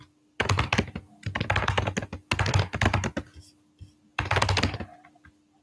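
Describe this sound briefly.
Typing on a computer keyboard.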